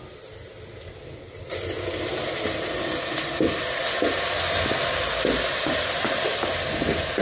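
Washed rice hitting hot oil with frying onions and carrots, a sizzle that starts about one and a half seconds in and holds steady. Over it, a wooden spoon knocks and scrapes at irregular intervals as the rice is pushed out of a plastic colander and stirred.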